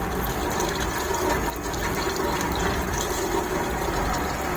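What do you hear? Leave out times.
Solvent cement plant machinery running steadily.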